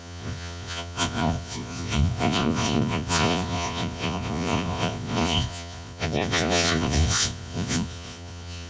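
Irregular clicks, knocks and rattles as a woodturning lathe's chuck is loosened with its metal tommy bar and a wooden bowl is handled on the stopped lathe, the sharpest knock about five and a half seconds in. A faint steady low hum runs underneath.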